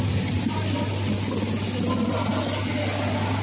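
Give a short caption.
Scissors slitting the packing tape on a cardboard box.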